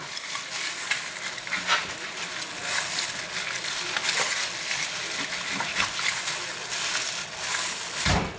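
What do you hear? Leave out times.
A knife cutting up a whole raw chicken on a plastic cutting board: irregular scraping and handling noise with scattered knocks of the blade on the board.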